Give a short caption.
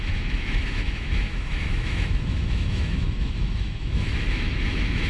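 Wind buffeting the microphone of a camera on a moving motorcycle, with the bike's engine running steadily underneath at cruising speed.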